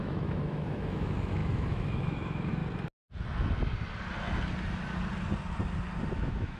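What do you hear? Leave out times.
Road traffic noise from a moving bicycle among motorcycles, with a steady rush of wind on the microphone.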